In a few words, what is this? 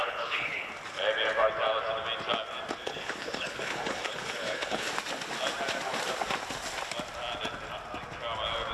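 horse hooves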